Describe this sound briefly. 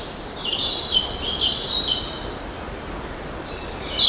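Woodland songbirds singing, many short, varied phrases overlapping one after another, over a low rumble.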